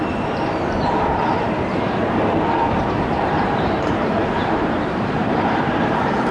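Steady outdoor background noise with a fluctuating low rumble, with no single sound standing out.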